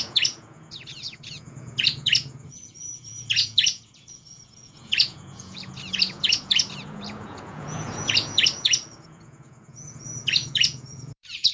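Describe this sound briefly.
Bar-winged prinia (ciblek) singing: fast runs of sharp, high chirps, broken by a few short down-slurred whistled notes.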